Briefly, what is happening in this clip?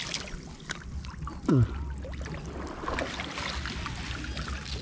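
Water trickling and moving.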